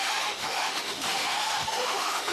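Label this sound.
steel tubing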